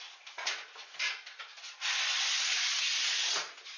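Exo Terra styrofoam terrarium background sliding out of its cardboard box. A few light knocks and rustles of the box come first, then about two seconds in a loud scraping rub of foam against cardboard that lasts about a second and a half.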